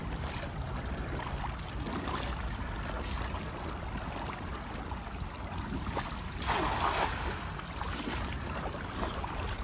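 Steady rush of shallow river water, with a splash about two-thirds of the way through as a thrown cast net lands on the water.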